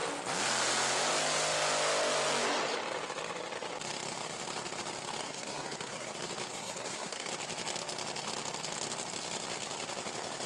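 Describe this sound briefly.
Top Fuel dragster engines, supercharged nitromethane V8s.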